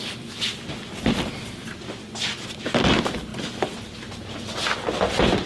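Cardboard handgun boxes and hard plastic gun cases being set down and stacked on a counter: a few dull knocks, the loudest about three and five seconds in.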